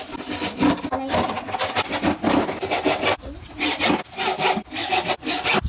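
Irregular wooden scraping, rubbing and knocking on a wooden subwoofer cabinet as it is worked on by hand and a wooden panel is handled and fitted, with several sharp knocks among the scrapes.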